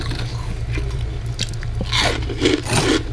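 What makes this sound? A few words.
spoon in frost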